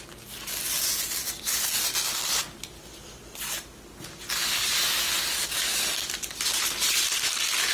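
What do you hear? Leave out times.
Tape being peeled off canvas in several long pulls, with rustling of the canvas and the peeled tape being crumpled up.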